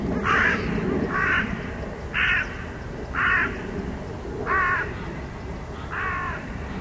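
A crow cawing six times, about a second apart, over a faint low background murmur.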